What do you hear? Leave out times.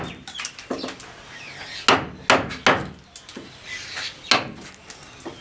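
Hammer striking a wooden-handled wood chisel, chopping a recess into the edge of a wooden door frame. Sharp knocks come at an uneven pace, often in twos or threes.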